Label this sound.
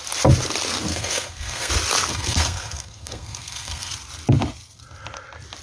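wooden crate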